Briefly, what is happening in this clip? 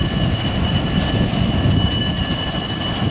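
Class 66 diesel-electric locomotive, with a two-stroke V12 engine, passing slowly at low speed while hauling hopper wagons.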